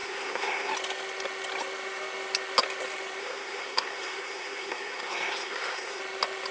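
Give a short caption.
Wet grated coconut being squeezed and kneaded by gloved hands in water in a steel bowl.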